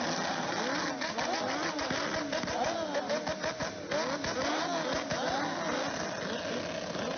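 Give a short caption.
Motorcycle engines revved hard and bounced off the rev limiter, the pitch swinging up and down over and over with sharp cut-outs and crackles.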